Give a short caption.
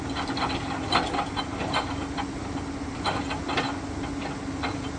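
Komatsu PC210 hydraulic excavator's diesel engine running steadily under load with a constant hum, over irregular metallic clanks and rattles as its bucket presses a steel sheet pile down into the wet ground.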